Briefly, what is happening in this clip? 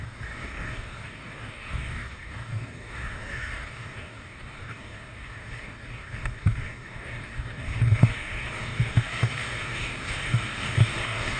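Skis sliding and scraping over packed snow with a rushing hiss, mixed with wind rumbling and knocking on a GoPro microphone.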